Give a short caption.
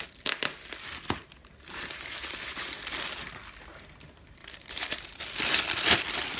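Plastic wrapping crinkling and rustling as a camera lens is handled and unwrapped.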